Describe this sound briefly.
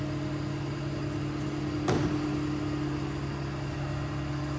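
Polar 155 ED guillotine paper cutter switched on and standing idle, its motor giving a steady hum.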